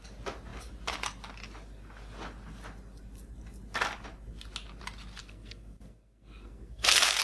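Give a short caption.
Plastic candy wrappers being crinkled and torn open by hand: scattered crackles.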